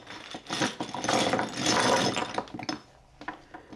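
Plastic chess pieces tipped out of a cloth drawstring bag onto a vinyl roll-up board, clattering against each other and the board for about two seconds.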